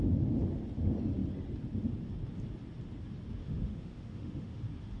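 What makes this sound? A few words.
thunder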